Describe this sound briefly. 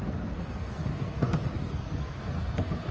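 Mack LEU garbage truck running at the curb while its split Chagnon rear-loader body packs, with a steady tone held through two long packing stretches.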